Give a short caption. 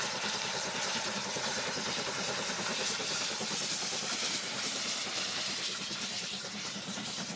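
Steam locomotive hauling a passenger train.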